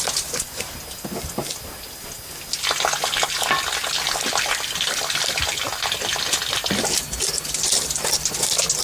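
A knife scraping scales off fresh fish on a cutting board: faint, quick scratchy strokes, busier from about two and a half seconds in.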